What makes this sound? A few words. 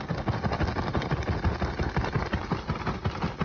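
plastic bag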